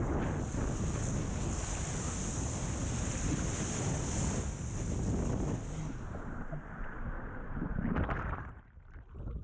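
Loud, steady rush of wind and water spray on a surfboard-mounted action camera while it rides a wave. About eight seconds in, the sound drops out and turns muffled as the camera goes under the water, followed by scattered splashes as it comes back up near the end.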